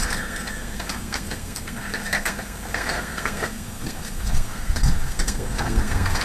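Irregular light clicks and taps of small craft items being handled on a tabletop, with two heavier knocks about four and four and a half seconds in, the second the loudest.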